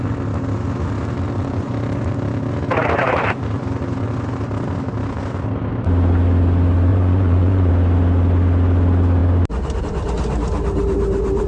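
Light helicopter's engine and rotor drone heard from inside the cockpit, steady and loud, with abrupt jumps in level and pitch about six and nine and a half seconds in. A brief higher-pitched sound rises over the drone about two and a half seconds in.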